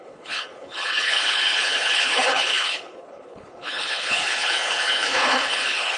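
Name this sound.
drill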